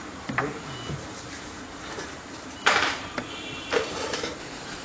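Light metallic clicks and a clatter as a thin steel BGA reballing stencil is lifted off a chip and set down on the workbench, the loudest clatter about three seconds in.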